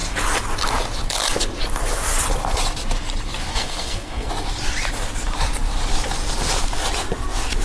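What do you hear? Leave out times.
Rustling and scuffing of a neoprene dog knee brace and its straps as it is worked up a dog's hind leg. The noises come in irregular short bursts.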